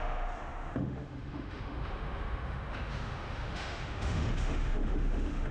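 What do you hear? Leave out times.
Ice hockey game sounds echoing in a rink: a constant rumbling din with scattered sharp knocks and thuds, such as sticks, puck and players hitting the boards.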